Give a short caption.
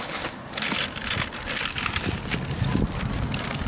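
Tent fabric rustling and crinkling in irregular bursts as a large tent is pulled out of its carry bag and unfolded on grass.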